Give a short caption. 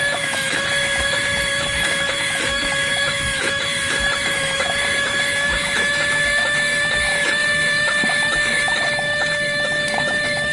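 Miniature DC gear motor, powered by a 9-volt battery, running steadily with a constant whine as it turns a string pulley. A few light clicks sound over the whine.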